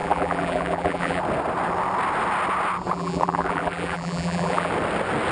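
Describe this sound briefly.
Wind rushing over the microphone of a camera carried on a multirotor tricopter, with the tricopter's electric motors and propellers humming underneath. The hum's pitch shifts up and down as the throttle changes in flight.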